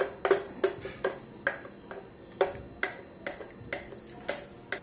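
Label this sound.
spatula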